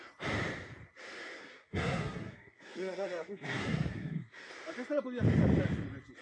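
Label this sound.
breathing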